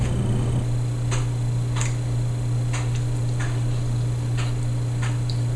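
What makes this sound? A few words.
clock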